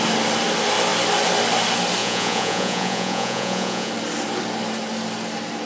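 A motor running steadily, a low hum with a hiss over it that holds throughout; a single sharp click near the end.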